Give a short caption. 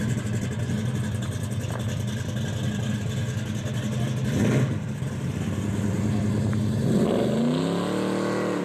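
Exhaust of a late-1960s Chevrolet Chevelle muscle car running steadily as it pulls away.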